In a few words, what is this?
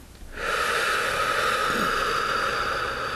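breathing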